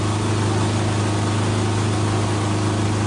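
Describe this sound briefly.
Multi-purpose chopper-shredder machine running steadily, a constant low drone with a mechanical hum above it, while it chops green plant material.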